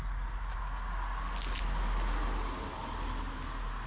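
A passing vehicle, its noise swelling to a peak about two seconds in and then fading, over a steady low rumble.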